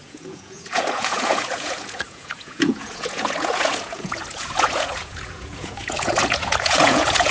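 Hooked saratoga thrashing and splashing at the water's surface. It starts about half a second in with sharp splashes and grows louder and more continuous near the end as the fish fights close to the boat.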